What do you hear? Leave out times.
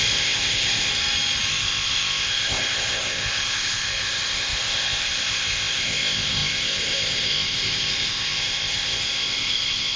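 Cordless mini rotary polisher running with a steady high whine, its small pad working cutting polish into the paint along the edge of a window moulding.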